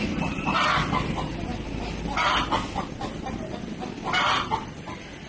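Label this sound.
chicken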